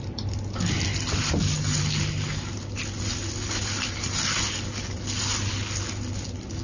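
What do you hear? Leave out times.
Plastic-gloved hand rustling and crinkling against paper wrapping while tearing fried chicken and mixing rice with sambal matah, with scattered soft crunches and scrapes.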